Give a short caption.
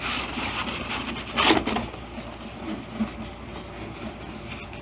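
A large glossy paper poster being handled and rolled up: a few short rustles and scrapes of the sheet against the table.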